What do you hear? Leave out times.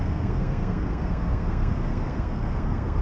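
Wind buffeting the microphone of a camera on a moving bicycle: a steady, loud low noise.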